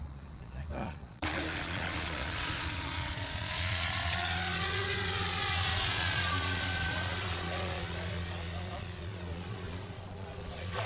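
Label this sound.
RC helicopter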